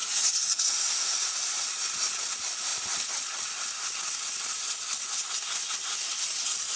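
Can of compressed air (Ultra Duster) spraying through its thin red extension straw into a camera's telescoping lens barrel to blow out sand and debris: one long steady hiss that cuts off sharply near the end.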